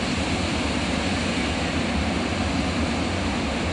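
Class 923 'Doctor Yellow' Shinkansen test train running as it enters the station: a steady low rumble with an even hiss.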